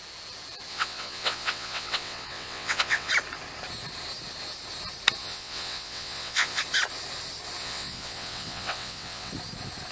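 Steady high-pitched insect buzzing that swells about four seconds in, with scattered short, sharp chirps and clicks over it.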